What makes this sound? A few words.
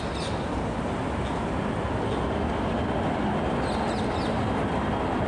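traffic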